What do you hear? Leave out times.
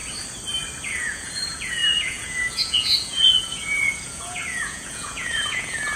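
Rainforest birds calling over and over with short sweeping whistles that come in clusters.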